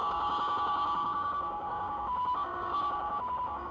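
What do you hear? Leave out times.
The 'Japanese Slot Machine' (XSL) multi-tone data signal, received in upper sideband on 4154 kHz by a Tecsun PL-600 portable shortwave radio: a dense, constantly changing mix of beeping tones over static.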